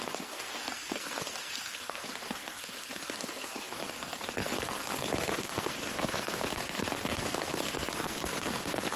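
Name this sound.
rain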